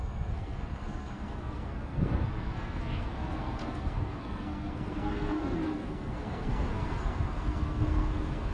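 Street ambience on a seafront promenade: indistinct voices of passers-by over a low, constant rumble of road traffic and wind on the microphone.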